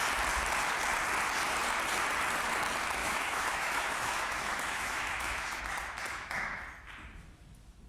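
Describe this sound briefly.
Audience applauding.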